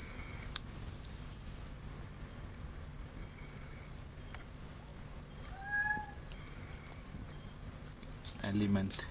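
Chorus of night insects chirring steadily at a high pitch with a fast pulse. One short call rises and falls about five and a half seconds in.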